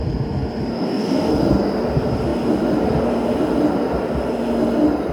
Soundscapes > Urban
voice 14-11-2025 1 tram
Tram, TramInTampere